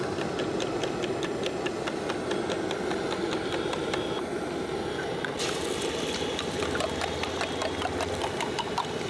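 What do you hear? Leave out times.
Street-stall ambience: a steady hum of traffic and engines.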